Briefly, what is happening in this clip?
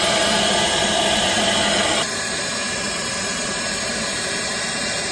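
Steady whir and hiss of an air blower feeding a backyard charcoal metal foundry.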